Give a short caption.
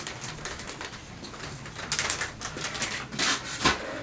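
Scuffling and scratching as a Neva Masquerade cat and a Tibetan spaniel puppy play-fight on a parquet floor.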